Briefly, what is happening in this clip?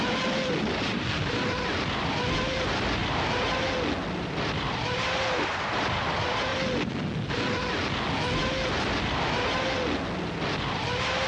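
Rocket artillery firing a barrage: a dense, continuous rumble of launches and blasts.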